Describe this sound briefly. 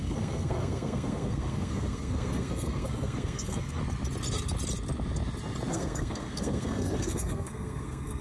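Diesel engines of a dump truck and a crawler bulldozer running.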